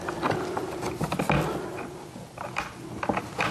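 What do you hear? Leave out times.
Light, scattered clicks and taps of small metal bolts being handled and fitted through holes in a wooden tray top and into a T-track.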